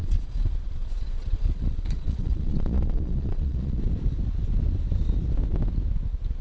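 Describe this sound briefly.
Wind buffeting the microphone as a loud, steady low rumble.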